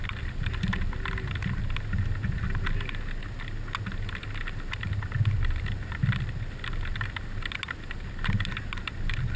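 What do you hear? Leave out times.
Water lapping and sloshing against a stand-up paddleboard, heard from the board's nose.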